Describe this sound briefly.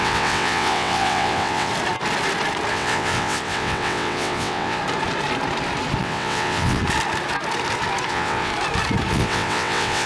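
Small electric radio-controlled racing boats running flat out across the water, a steady high motor whine over the hiss of hull spray.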